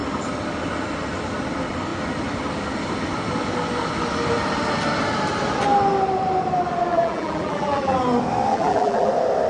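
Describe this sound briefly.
Electric rail vehicle running on the track.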